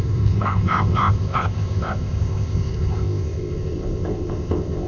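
A dog barking, about five short yips in quick succession about a second in, over a steady low hum.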